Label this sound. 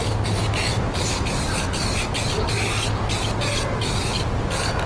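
spray can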